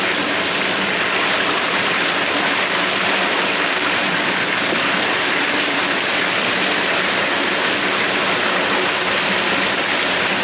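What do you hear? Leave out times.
Steady splashing rush of water from a pool's three spillway waterfalls pouring over a raised wall into the pool.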